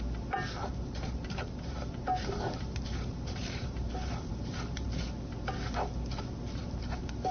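Wooden spoon stirring dry rice and vermicelli in hot oil in a pan, the grains scraping and rattling in irregular strokes over a steady sizzle as the rice browns.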